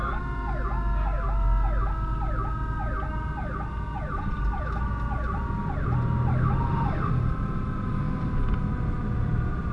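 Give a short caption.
Mechanical Federal Q siren on a 1996 Spartan/Darley fire engine winding down, its scream falling slowly and steadily in pitch.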